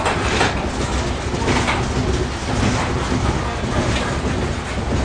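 Coal cars of a freight train rolling past: a steady rumble of steel wheels on rail, with sharp clicks about once a second as wheels pass over rail joints.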